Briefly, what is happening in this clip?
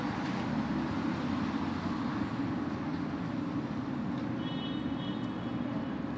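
Steady road traffic noise on a busy city street.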